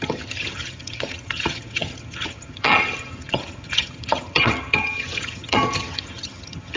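A wooden spoon stirs dressed pasta salad in a pot, with scattered knocks of the spoon against the pot. The loudest knock comes about three seconds in, and a few of the knocks ring briefly.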